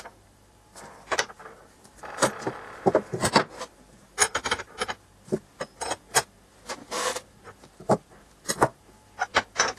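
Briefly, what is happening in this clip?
Metal parts being handled on a workbench: irregular sharp clinks and knocks as aluminium plates, bolts and steel rods are picked up and set down.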